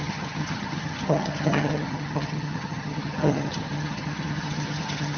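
Thin rice-flour neer dosa batter sizzling and crackling steadily on a hot pan over a high flame, with three short scrapes of a steel ladle against the pan in the first half.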